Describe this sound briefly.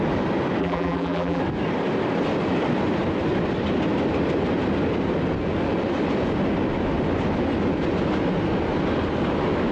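Double-stack container freight train rolling past, a steady rumble with wheel clatter over the rail joints.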